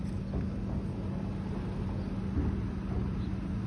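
Steady low rumble of city street traffic, with a constant engine-like hum running underneath.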